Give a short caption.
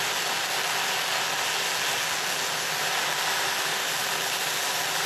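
MIG welding arc crackling and hissing steadily as a bead is run on a steel beam.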